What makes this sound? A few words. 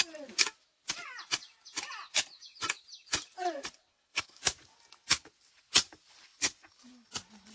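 knocking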